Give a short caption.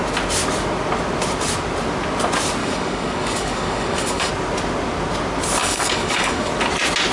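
A sheet of paper being folded by hand on a wooden table: crinkling rustles and rubbing as the creases are pressed flat with the fingers.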